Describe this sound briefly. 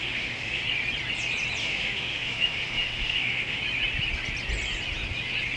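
Songbirds calling in a dense, unbroken chorus of chirps and chatter, many birds at once; the flock includes American robins.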